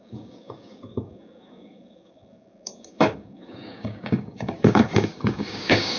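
Sharp snaps of a capacitive spot welder's handheld probes firing pulses that weld nickel strip onto 18650 cell terminals, the loudest about three seconds in. Over the last couple of seconds come quick clicks and rustling as the battery pack is handled.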